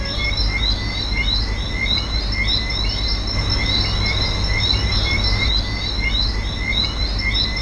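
Chorus of frogs calling: many short, high chirps overlapping, several a second, over a low steady rumble.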